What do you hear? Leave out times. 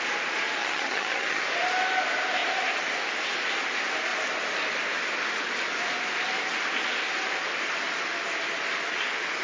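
Audience applauding steadily after a choral performance, with a few voices calling out faintly over the clapping.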